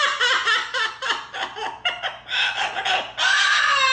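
Moluccan cockatoo laughing: a run of short, quick ha-ha calls, about three to four a second, breaking into one longer, louder call near the end.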